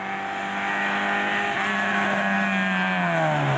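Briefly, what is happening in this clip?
Rally car engines revving hard on a stage. The pitch climbs and drops again and again as the cars go through the gears and lift for corners, among them a Škoda Favorit's four-cylinder.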